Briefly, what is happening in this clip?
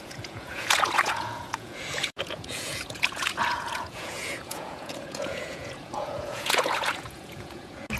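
Hands splashing and sloshing in shallow stream water while eggs are washed, in irregular splashes with trickling drips between them.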